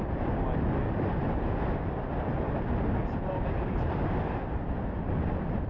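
Wind buffeting the microphone in a steady loud rush, over the rolling of longboard wheels on concrete as the board is pulled along at speed.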